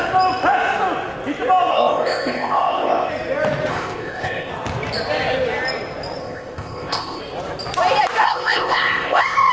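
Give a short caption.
Basketball being dribbled and bounced on a hardwood gym floor during live play, with spectators' and players' voices.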